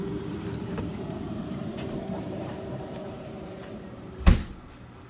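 A steady hum that fades out, then a single heavy thump about four seconds in.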